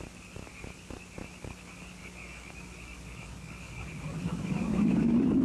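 Night-time outdoor ambience from a film soundtrack: a steady, high chirring night chorus over a faint hum. A low rumble swells up over the last two seconds and cuts off abruptly.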